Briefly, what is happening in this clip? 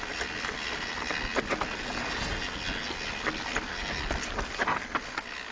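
Mountain bike ridden downhill on a dirt trail: a steady rush of wind on the microphone and tyre noise, with scattered knocks and rattles from the bike over the ground.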